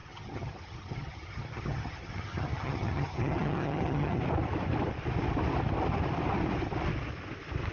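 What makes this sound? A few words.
wind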